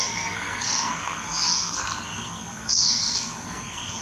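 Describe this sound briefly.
Wild birds chirping.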